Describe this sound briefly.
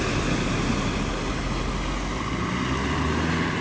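Estate car driving slowly through a flooded ford: the steady rush and wash of water pushed aside by its wheels over a low engine hum.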